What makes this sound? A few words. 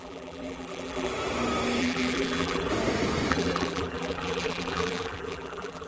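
train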